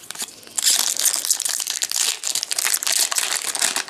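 Foil trading-card pack wrapper crinkling as it is handled and opened by hand. A dense crackly rustle starts about a second in and eases off near the end.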